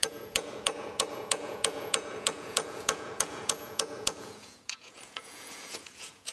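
A hammer taps a thin steel drift against the wheel-bearing seal in a classic Mini's cast front hub upright, held in a vise, to get under the seal. There are about fifteen evenly paced metallic taps, roughly three a second, with a ring after each, stopping about four seconds in. A few lighter clicks follow.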